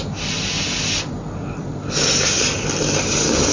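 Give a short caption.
A person slurping hot instant ramyeon noodles off chopsticks.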